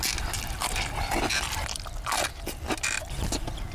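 A man eating cooked rohu fish and rice with his hand: wet chewing and lip-smacking, with irregular short smacks and clicks.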